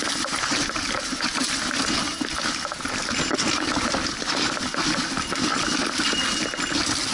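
Mountain bike rolling down a rough forest trail: tyres crunching over dry leaves, roots and stones, with a dense, irregular rattle of the bike jolting over the bumps.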